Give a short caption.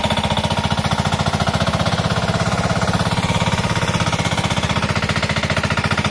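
Hand tractor's single-cylinder engine running steadily under load as it tills a flooded rice paddy.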